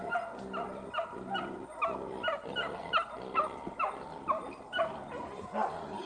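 Pack of scent hounds giving tongue in thick scrub: many short, falling yelps overlapping, about two or three a second. The hounds are on a wild boar and have just put it up.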